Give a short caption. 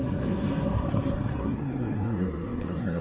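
Steady low background rumble.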